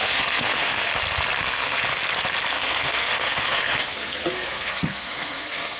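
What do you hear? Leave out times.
Food frying in hot oil in a pan.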